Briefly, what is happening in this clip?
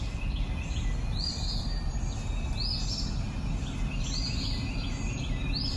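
Open-air ambience: a steady low rumble.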